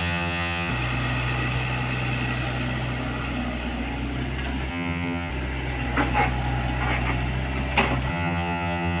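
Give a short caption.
Komatsu PC75UU mini excavator's diesel engine running steadily under working load, its note dipping and rising as the arm and bucket move soil. Several short sharp knocks are scattered through, and a steady high-pitched tone runs underneath.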